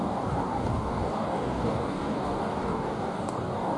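Steady outdoor rushing noise, even throughout, with no clear single event: the ambience of a riverbank with a road close by.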